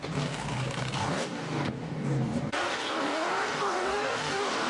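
Drift car's engine revving hard with the pitch rising and falling rapidly, over the hiss of spinning tyres, as it does a smoky burnout and slides away sideways.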